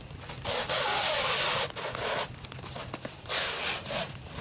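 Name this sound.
plastic wrap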